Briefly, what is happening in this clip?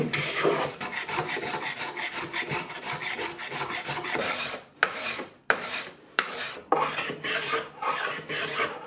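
Hand tools working a cherry-wood board: quick rasping strokes of a metal hand plane and an edge tool against the wood, in runs broken by brief pauses.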